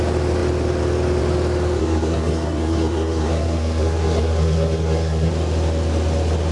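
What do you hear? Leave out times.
Cessna 172's piston engine and propeller running steadily at takeoff power, heard inside the cabin during the takeoff roll and climb-out.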